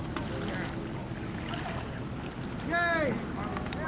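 People's voices in the background over a steady low rumble, with one loud, drawn-out voiced call about three seconds in.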